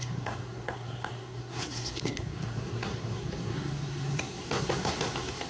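Fingers tapping and pressing on the paper cone of a Pioneer V16 bass driver, giving a scatter of short dull taps with no bounce from the cone: its voice coil is burnt and seized. A low steady hum runs underneath.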